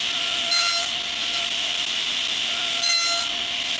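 Table saw running steadily with a constant whine, with two brief sharper rings, about half a second in and near the end, as the blade cuts into a panel held on end in a sled.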